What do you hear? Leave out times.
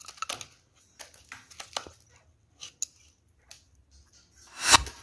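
Kakariki parakeets feeding from a plastic dish of grated carrot.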